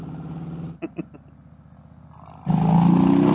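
Motorcycle engine running at steady speed. A few short clicks come about half a second in, then a quieter stretch. Nearly two and a half seconds in, a much louder engine note with heavy wind noise starts abruptly as the bike accelerates.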